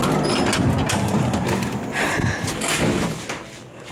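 A door being opened and handled, with a string of knocks and bumps and a brief scraping noise about two seconds in.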